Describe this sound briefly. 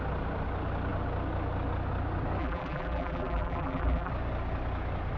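Volvo FH12 460 truck's diesel engine idling steadily.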